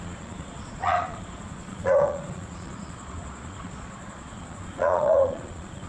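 American bully dog barking in short single barks, five in all, unevenly spaced, with two close together a little past four and a half seconds in.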